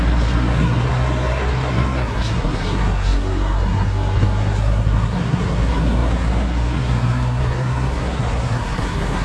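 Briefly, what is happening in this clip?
Heavy diesel engines of a loader-mounted snowblower and dump trucks running steadily.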